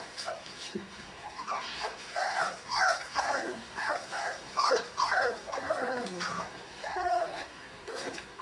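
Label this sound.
puppy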